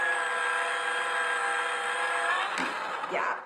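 Small electric motor of a toy pottery wheel running with a steady whine and a gear-like buzz. A little over two seconds in there is a click, and the motor winds down and stops.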